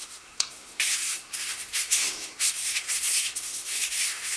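Paintbrush wet with mineral spirits scrubbing pastel into 400-grit UArt sanded paper for an underpainting, in quick scratchy strokes, about three a second, that start about a second in.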